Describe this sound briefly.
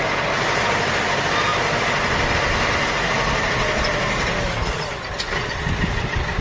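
Steady motor sound running throughout.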